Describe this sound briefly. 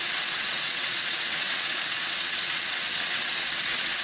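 Ruhmkorff induction coil running: its vibrating interrupter buzzes and high-voltage sparks crackle across the discharge gap through corrugated cardboard.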